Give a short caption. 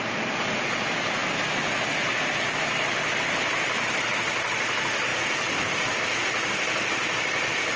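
Conveyor running on ALHAN 870 cardan (side-flexing) chain: steady, dense machine noise with no break or change in speed.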